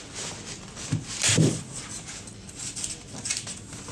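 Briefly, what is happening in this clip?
Foam packing and cardboard rustling and scraping as a boxed printer in foam end caps is pulled up out of its carton.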